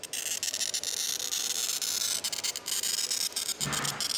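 A small tool scraping and rubbing across a sheet of coloured flat glass: a harsh, steady hiss broken by many short gaps as the strokes change, with a dull knock about four seconds in.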